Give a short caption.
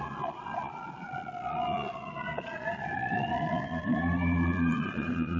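Several emergency-vehicle sirens wailing at once, their pitches sweeping up and down out of step with each other. They grow louder through the stretch.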